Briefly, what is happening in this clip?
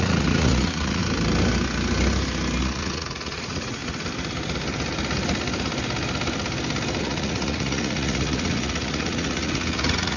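A long-tail boat's exposed inboard car-type engine, exhausting through an open straight pipe, running steadily under way.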